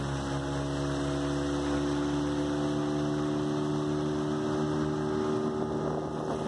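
Speedboat engine running at a steady pitch while the boat is underway, with a steady rush of water and wind underneath.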